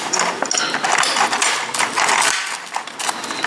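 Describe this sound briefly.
Wicked Edge sharpening stones on their holders clicking and knocking together as they are handled in their box.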